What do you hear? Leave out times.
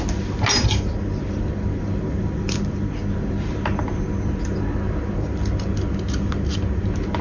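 Plastic bag of long green beans crinkling and rustling loudly as it is opened and the beans pulled out.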